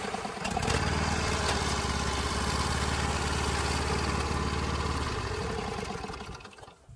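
Murray riding lawn tractor engine cranked on the starter and catching about half a second in, then running steadily with nobody on the seat, its seat safety switch disconnected. It winds down and stops near the end.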